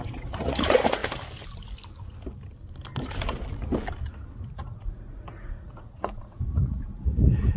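A landing net holding a snook is lifted out of the water into a plastic kayak: a loud splash about a second in, another a couple of seconds later, then light knocks as the net and fish are handled in the boat.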